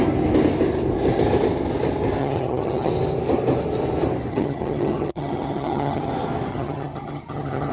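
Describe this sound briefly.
Swivelling platform of a rail pocket wagon moving a semi-trailer back into line, with a loud steady mechanical rumble and grinding from the wagon's drive.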